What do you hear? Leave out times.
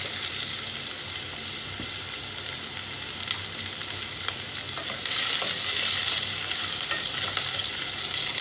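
Diced onions sizzling in a stainless steel pot while a wooden spatula stirs them, with scattered clicks and scrapes of the spatula against the pot.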